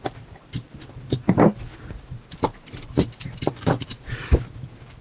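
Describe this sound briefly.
Small plastic LEGO pieces clicking and tapping against each other and the table as a small train model is put together.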